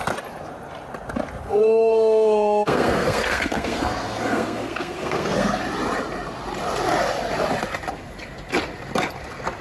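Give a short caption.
Skateboard wheels rolling on smooth concrete, with several sharp clacks of the board's tail and wheels hitting the ground during flatground tricks.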